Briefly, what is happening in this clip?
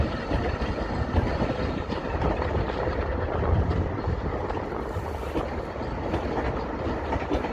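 South Western Railway electric multiple unit running slowly past on the main line, a steady rolling noise with many short clicks from the wheels on the track.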